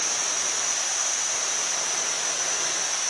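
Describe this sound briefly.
Meat and pork fat sizzling on a fire-heated stone.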